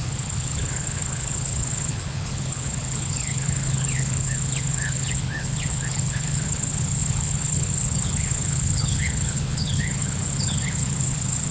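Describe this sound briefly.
Outdoor summer insect chorus: a steady, rapidly pulsing high-pitched trill runs throughout.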